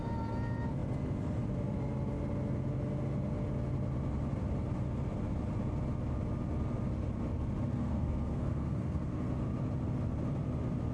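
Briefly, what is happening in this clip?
Volvo B7TL double-decker bus under way, its cooling fan running loud with a steady hoover-like whine over the engine and road rumble.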